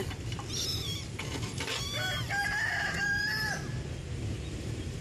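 A rooster crowing once, a drawn-out call lasting about three seconds, over a low steady rumble.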